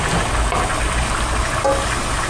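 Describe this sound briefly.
Onions, scallions and garlic sizzling gently in oil in a non-stick pan as a wooden spoon stirs them, with a couple of light knocks of the spoon against the pan.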